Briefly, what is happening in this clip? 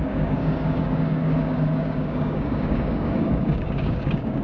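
Steady road and engine noise of a car driving along a city street.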